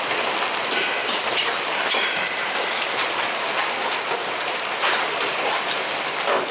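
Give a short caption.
Hailstones pelting down: a dense, steady patter of countless sharp impacts.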